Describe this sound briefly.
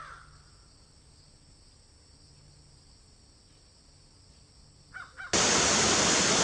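A bird calling in five bouts of rapid repeated calls with pauses between; one bout is a quick, even series.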